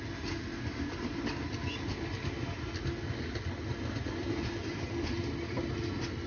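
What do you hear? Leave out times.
ICF passenger coaches of an express train rolling past.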